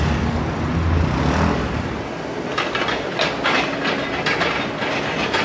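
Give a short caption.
Outdoor city ambience.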